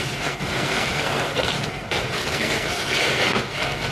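Shredded paper rustling and crackling as hands dig through a cardboard box packed full of it, with a sharper crackle about three-quarters of the way through.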